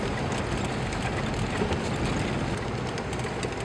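Military vehicle engine running steadily on the move, with light rattles from the vehicle.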